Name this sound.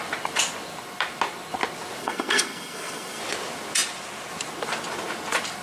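clicks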